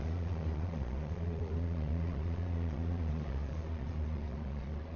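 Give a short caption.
Scania N230UD double-decker bus heard from inside while under way: its Scania DC09 five-cylinder diesel gives a steady low drone, with a faint whine above it that drifts slowly in pitch.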